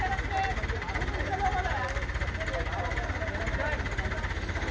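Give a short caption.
Steady low diesel engine rumble of a mobile crane running while it holds a suspended load, under the chatter of a crowd.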